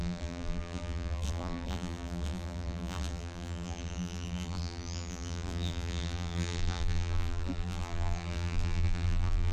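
Footsteps of a person walking through grass and dry dirt, with scattered sharp crunches over a steady low rumble.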